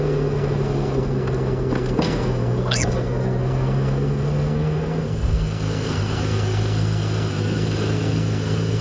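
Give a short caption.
Ferrari Testarossa's flat-12 engine running steadily at low speed, heard from inside the cabin while driving.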